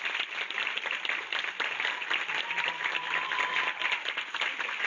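Theatre audience applauding, a dense steady clapping, with one long held shout from the crowd about halfway through.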